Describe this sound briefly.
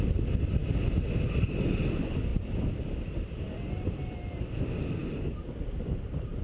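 Steady rush of wind buffeting the microphone of a paraglider in flight.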